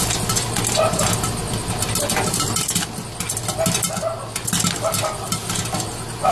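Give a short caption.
Popcorn kernels popping in hot ghee in a covered kadai with a glass lid.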